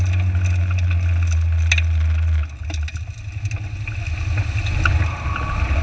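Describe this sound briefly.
Side-by-side UTV engine running under load as it wades through a flooded creek, with water rushing and churning against the wheels.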